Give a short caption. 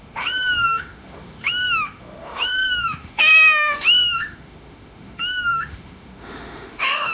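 A tiny orange kitten mewing over and over.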